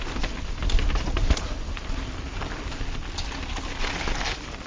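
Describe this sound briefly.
Canyon Strive mountain bike descending a dirt trail: tyres rolling over dirt and leaves, with the bike's chain and parts rattling in quick clicks and knocks, and wind rumbling on the camera microphone.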